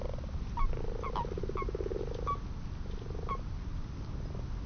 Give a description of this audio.
common frogs and common toads ... xlr sass to zoom h5 ... time edited unattended extended recording ... bird call ... distant tawny owl ...